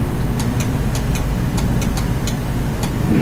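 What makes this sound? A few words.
ticks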